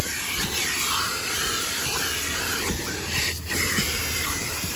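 Car wash vacuum running, its hose drawing air with a steady rushing sound over a low hum, with a few light knocks as the nozzle moves over the fabric seat.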